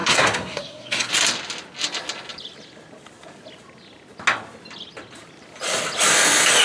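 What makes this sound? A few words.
hammer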